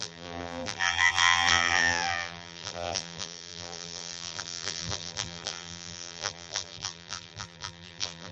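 A rooster crows once about a second in, the loudest sound. After it, a knife blade taps and scrapes at a sea urchin's shell as it is cracked open: a run of sharp, irregular clicks.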